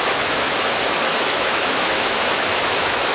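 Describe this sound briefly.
A sudden loud rush of air with high whistling tones, inside the sealed waiting room of an underground tunnel station, as a passing limited express train enters the tunnel and drives air through the station. The noise sets in abruptly, holds steady.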